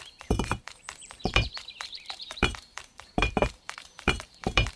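Miniature bricks knocking and clinking together as they are dropped and stacked, about seven sharp knocks at uneven spacing. Birds chirp faintly in the background.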